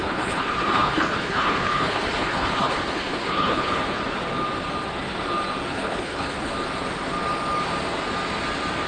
vancouver - west cordova street - broom, construction, traffic
a streetworker cleaning the street with a broom, traffic passing by, in the distance a heavy street construction going on
soundmap international
social ambiences/ listen to the people - in & outdoor nearfield recordings